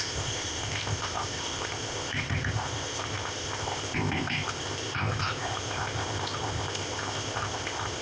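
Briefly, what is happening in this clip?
A pot of dal simmering and bubbling on a gas burner.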